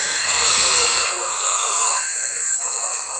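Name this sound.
weather radio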